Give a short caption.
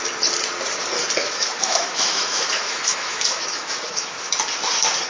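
Rottweiler gnawing and licking at a whole frozen raw turkey: irregular small clicks, crackles and crunches of teeth working at the meat and bone.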